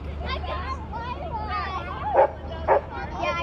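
Children's voices chattering, broken by two short, loud yelps about half a second apart, roughly two and two and a half seconds in.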